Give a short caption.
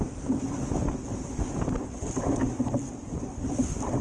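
Wind buffeting the microphone of a stern-mounted GoPro over the rushing and splashing of water along a Club 420 dinghy's hull as it sails through chop, rising and falling in uneven gusts.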